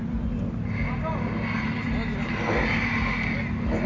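A Subaru Impreza and a Fiat Coupé idling side by side on a drag-strip start line: a steady low engine rumble, with faint voices from the crowd behind it.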